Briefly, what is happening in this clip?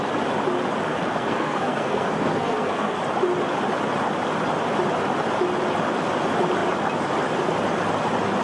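Shallow, rocky mountain stream rushing steadily over stones.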